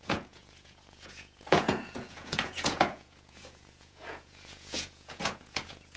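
Unpacking sounds: things lifted out of a cardboard box and set on a wooden bookshelf, a string of knocks and rustles that is busiest and loudest from about one and a half to three seconds in.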